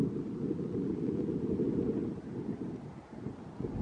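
Wind buffeting the camera's microphone: a loud, gusting low rumble that eases briefly about three seconds in.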